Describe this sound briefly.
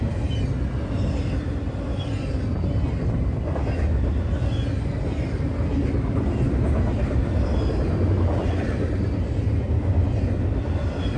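Canadian National double-stack intermodal freight train's container well cars rolling steadily past: a continuous heavy rumble and clatter of wheels over the rails, with many brief wheel squeals.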